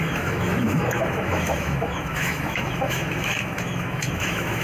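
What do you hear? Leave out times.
A meal eaten by hand from steel plates and bowls, with a few sharp clinks of metal dishes. Chickens cluck in the background.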